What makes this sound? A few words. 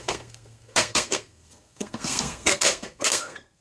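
printer casing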